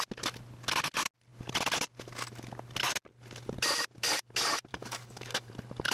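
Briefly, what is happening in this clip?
Cordless drill/driver pre-drilling and driving screws through the jig's wooden rails into the plywood base. It comes as many short bursts that start and cut off abruptly.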